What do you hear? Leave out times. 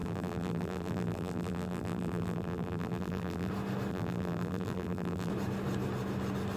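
Blue colored pencil shading on paper, a steady scratchy rubbing of quick back-and-forth strokes, over a constant low hum.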